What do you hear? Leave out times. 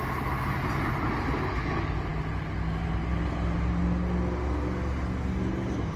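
Amtrak passenger train of Amfleet coaches approaching and passing at speed.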